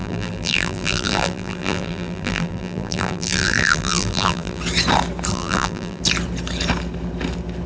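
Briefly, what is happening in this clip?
Blended, powdery ice being bitten and chewed, close-miked: irregular crisp crunches with chewing between them.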